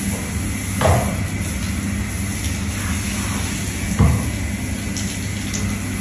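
Hose spray nozzle spraying water over a horse's coat, a steady hiss and patter of water falling onto the concrete floor. Two short, louder sounds break in, about a second in and again about four seconds in.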